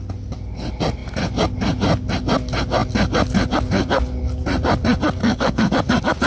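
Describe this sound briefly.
The small wood saw blade of a Victorinox Swiss Champ pocket knife sawing through a branch about 3 cm thick, in quick back-and-forth strokes with a few brief pauses.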